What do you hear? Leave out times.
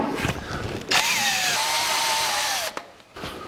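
Cordless drill spinning up and cutting through a spot weld in the steel frame bracket.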